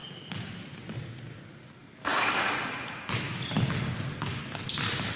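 Pickup basketball game on a hardwood gym floor: sneakers squeak in short high chirps and the ball bounces. A sudden loud rush of noise comes in about two seconds in.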